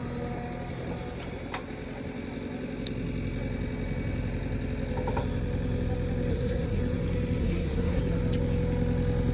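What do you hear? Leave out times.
JCB backhoe loader's diesel engine running under load as the backhoe arm digs, with a steady hydraulic whine.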